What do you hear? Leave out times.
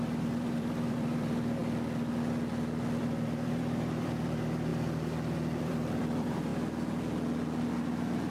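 Stinson Voyager's piston engine and propeller running steadily at takeoff power, heard from inside the cabin through the grass takeoff roll and climb-out.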